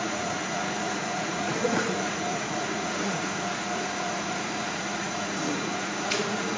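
Steady mechanical whir of kitchen machinery, with a constant hum running through it. A single short tick sounds late on.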